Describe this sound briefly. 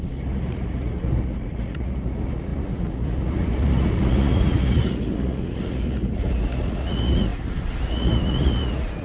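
Wind rushing over an action camera's microphone in flight under a tandem paraglider.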